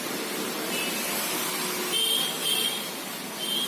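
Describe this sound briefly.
A block of cheese being grated on a flat metal hand grater over a steel plate: a steady rasping scrape.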